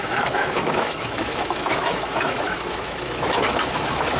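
Inside an off-road vehicle driving over rough ground: engine and road noise throughout, with frequent knocks and rattles as the cab bumps along.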